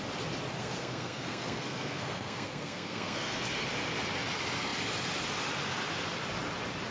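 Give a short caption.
Heavy typhoon rain pouring down steadily onto the road.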